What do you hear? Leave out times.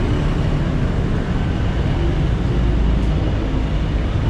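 Steady city street traffic: engines and tyres of passing vehicles.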